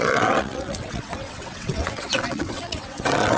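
Gray whale breathing at the surface at close range: two loud, rough blows through its blowholes, one at the start and one near the end, about three seconds apart.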